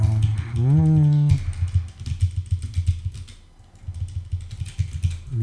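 Computer keyboard typing: a quick run of key clicks from about one and a half seconds in until near the end, between short wordless hums from a man's voice.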